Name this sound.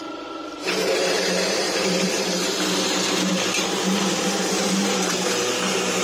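cutting machine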